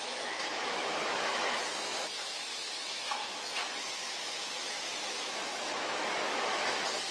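Steady running noise of a plastic-bottle conveyor and autoclave loading machinery on a production line, with two short clicks about three and a half seconds in.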